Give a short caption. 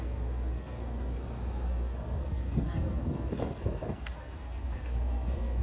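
City street traffic noise: a steady, loud low rumble of vehicles, with voices of passers-by around.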